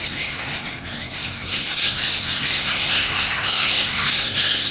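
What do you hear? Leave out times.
A flock of small parakeets chattering in the trees: a continuous run of shrill squawks and chirps, with a few brief lulls.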